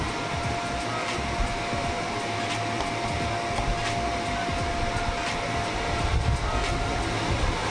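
Electric inflation blower of a bounce house running steadily: a constant rushing hum with a faint steady whine over it.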